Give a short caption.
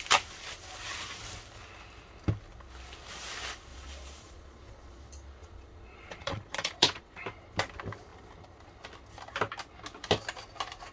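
Bubble wrap crackling and rustling as it is pulled off a plastic radio-cassette player. Later come scattered clicks and knocks as the radio is handled and put down on the desk.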